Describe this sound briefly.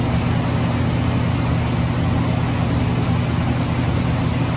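A steady, low mechanical hum with an even hiss over it, unchanging throughout.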